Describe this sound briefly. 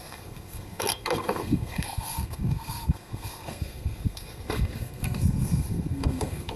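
Scattered clinks and knocks of metal pots and dishes being handled and washed in a plastic basin.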